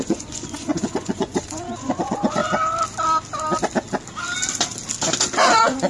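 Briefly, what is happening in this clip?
A flock of chickens clucking: rapid strings of clucks and short calls.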